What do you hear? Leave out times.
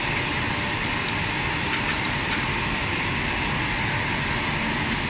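Automatic insulating-glass edge-sealing machine running, a steady mechanical hum and hiss with a faint constant tone beneath.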